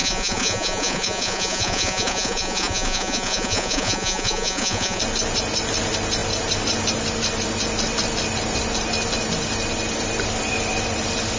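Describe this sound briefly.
Drilling machine running steadily while it feeds a burnishing tool down through a 125 mm bore.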